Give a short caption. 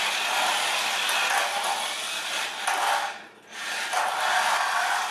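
Radio Shack Wheelie Bug wired-remote toy car driving on a laminate floor: its small electric motors and plastic gears whirr steadily as the wheels roll. The whirr cuts out briefly several times as the car is stopped and steered, since turning shuts off one of its two motors.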